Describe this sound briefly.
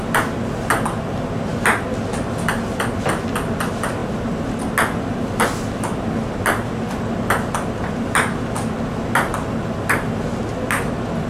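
A table tennis rally.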